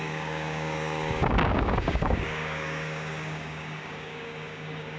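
Steady machine hum of a large hall, with a few fixed low tones. About one and a half seconds in, a loud, fluttering low rumble of wind or handling on the microphone lasts about a second.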